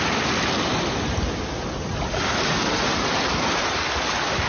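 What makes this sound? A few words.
sea waves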